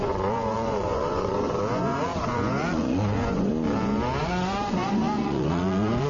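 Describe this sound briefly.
Off-road dirt bike engines revving up and down continuously through a tight trail.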